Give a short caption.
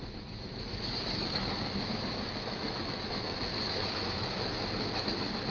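Freight cars of a manifest train rolling past: steel wheels clattering on the rails with a high, steady squeal.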